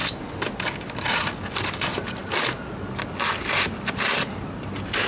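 Aluminium foil crinkling and crackling in about half a dozen short bursts as a thermometer probe is pushed through the foil wrap into the meat to test its tenderness, the loudest burst a little under two and a half seconds in.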